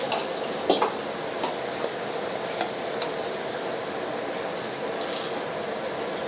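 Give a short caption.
A thin pandan-batter pancake cooking in a non-stick frying pan over a gas burner: a steady hiss with a faint hum under it.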